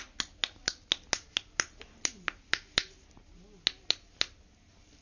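A quick run of about a dozen sharp snaps made with the hands, four or five a second, then after a short pause three more.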